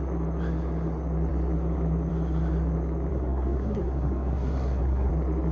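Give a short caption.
ENGWE X26 e-bike being ridden: a steady low drone of the motor and tyres rolling on the path.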